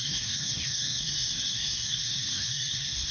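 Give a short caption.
Steady, loud insect chorus.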